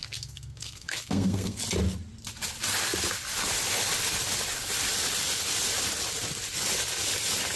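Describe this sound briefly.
Plastic grocery bags crinkling and rustling as food is lifted out of a shopping bag, in stretches with short pauses.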